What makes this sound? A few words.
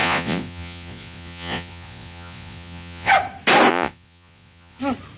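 dog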